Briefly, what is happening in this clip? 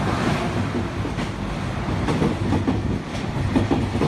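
EH500 electric locomotive hauling a long container freight train past at speed.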